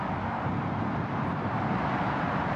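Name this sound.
engine noise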